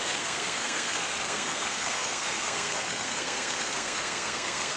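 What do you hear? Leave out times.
Creek water rushing steadily down a small rocky waterfall, splashing over boulders.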